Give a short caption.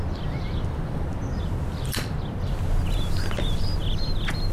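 Cigarette lighter being flicked to light a cigarette.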